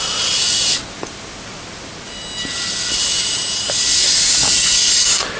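Four small geared DC motors driving the rear wheels of a model MAN dump truck chassis, running at low throttle with a faint high-pitched whirr. They run for about a second, stop, then start again and run for about three seconds, getting louder partway through.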